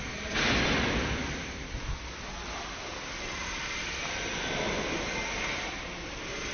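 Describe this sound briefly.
Steady hissing background noise of a brick-kiln factory hall.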